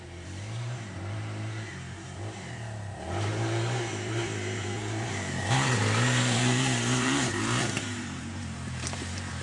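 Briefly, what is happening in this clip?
Motocross dirt bike engine running and revving around a dirt track, its pitch rising and falling with each burst of throttle and gear change.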